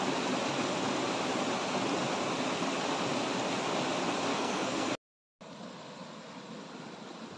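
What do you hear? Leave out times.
Water rushing steadily over a small rocky waterfall, loud and even.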